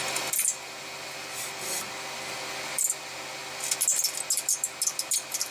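Thin metal spatula scraping and prying under a 3D print that is stuck firmly to the printer's build plate. There are short scratches about half a second and three seconds in, then a quick run of scratchy strokes near the end, over a steady hum.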